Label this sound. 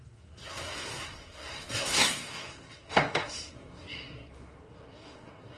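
cooking pot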